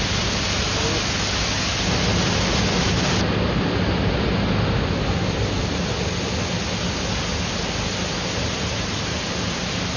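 Steady rush of a waterfall and mountain stream. The sound changes abruptly about three and a half seconds in and loses its highest hiss.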